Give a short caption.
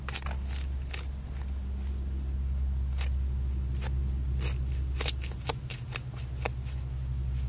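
Knife cutting into young bamboo shoots, with sharp snaps and cracks as the shoots and their husks are cut and broken off, and rustling of dry leaf litter. A steady low hum runs underneath throughout.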